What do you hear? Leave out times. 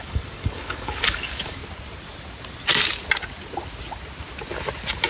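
Footsteps on dry leaf litter.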